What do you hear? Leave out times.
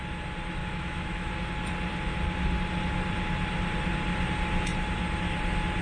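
Cabin noise inside a Boeing 787-8 airliner during pushback: a steady low rumble and airy hiss with a constant mid-pitched hum, slowly growing louder.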